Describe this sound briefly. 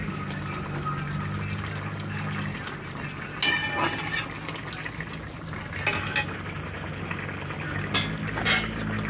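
Vegetable curry simmering and sizzling in a metal kadhai.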